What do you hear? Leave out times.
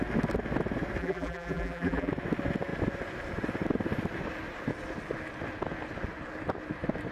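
Street traffic heard from a moving bicycle.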